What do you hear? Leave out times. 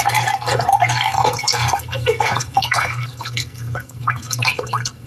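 Chicken broth pouring from a carton into a plastic quart container, with splashing and dripping.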